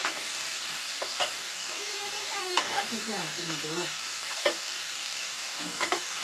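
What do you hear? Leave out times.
Buffalo meat frying in a steel wok over a wood fire, with a metal spatula scraping and clinking against the pan as it is stirred.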